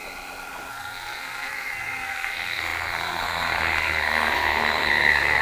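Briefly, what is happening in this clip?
Radio-controlled model airplane's engine running.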